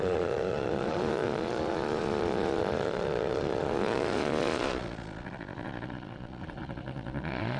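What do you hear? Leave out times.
Drag-racing engines blipped in short rev bursts.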